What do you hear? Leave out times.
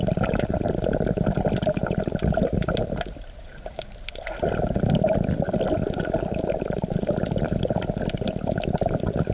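Sea water heard through a camera held just under the surface.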